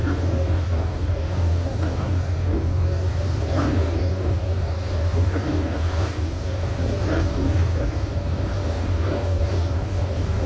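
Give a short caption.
MAN LE280B truck's diesel engine and drivetrain running steadily at highway cruise, a constant low drone with tyre noise from the wet road, heard from inside the cab.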